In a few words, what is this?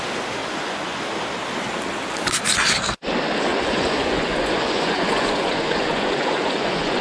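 river rapids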